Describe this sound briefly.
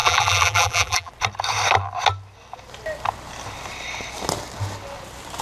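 Leaves, twigs and a leaf ghillie suit rustling and crackling as someone shifts through dense undergrowth.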